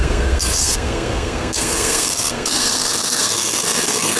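Aerosol can of shaving cream spraying foam into a mixing bowl: two short hissing spurts, then a long steady hiss from just past halfway.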